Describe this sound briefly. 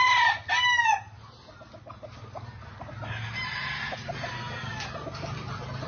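Gamefowl roosters crowing one after another.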